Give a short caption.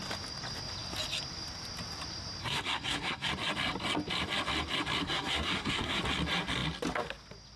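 Hand saw cutting through old weathered wooden boards in quick, even back-and-forth strokes. It goes in three long runs, broken by short pauses.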